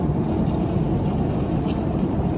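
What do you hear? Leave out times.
A person chewing food with the mouth close to the microphone, with a few faint clicks of handling, over a steady low hum.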